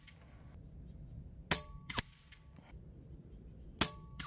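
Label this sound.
air rifle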